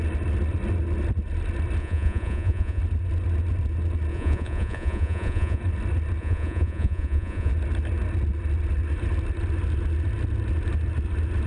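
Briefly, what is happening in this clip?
Loud, steady wind noise buffeting the microphone of an action camera mounted on a bicycle's stem during a high-speed road-bike descent, a deep continuous rumble with no let-up.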